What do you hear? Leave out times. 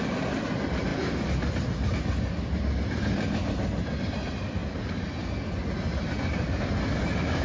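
Freight train locomotive horn sounding at a grade crossing.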